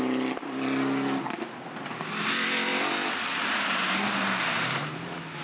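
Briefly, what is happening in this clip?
Rally car engine, a BMW E36 3 Series saloon, revving hard on a loose gravel stage, its pitch rising and falling with gear changes and throttle lifts over the crunch of tyres on gravel.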